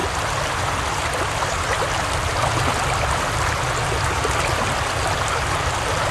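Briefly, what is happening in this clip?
Steady shoreline ambience: a low rumble under an even, water-like hiss, with no distinct bird calls standing out.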